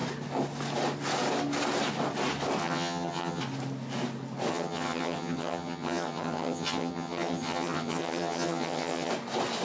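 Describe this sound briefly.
A puggle scratching and pushing at a fabric blanket on carpet, the digging motions of a dog trying to bury a bone: quick, irregular rubbing and scraping strokes.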